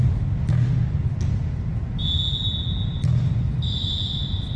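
A volleyball being hit and bouncing on a hardwood gym floor: four sharp slaps and thuds a second or two apart, with two high, steady squeaks of about a second each between them, in a large echoing hall.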